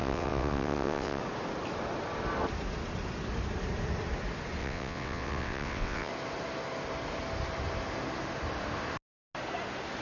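Steady outdoor road-traffic noise with no clear single event. The sound drops out completely for a moment at the very start and again near the end.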